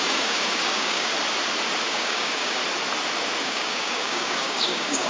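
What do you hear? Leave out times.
Steady outdoor background hiss.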